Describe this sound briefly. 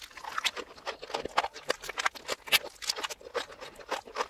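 Close-miked chewing and crunching of fried chicken with cheese sauce, played in reverse: a dense, irregular run of wet mouth clicks and crunches.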